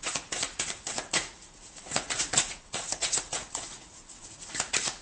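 Oracle cards being shuffled and handled: a soft, irregular run of quick card clicks and slaps.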